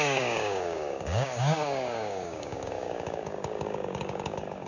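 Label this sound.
chainsaw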